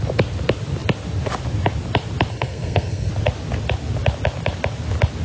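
A pen stylus tapping and clicking on a tablet while words are handwritten: an irregular run of sharp little ticks, about three a second.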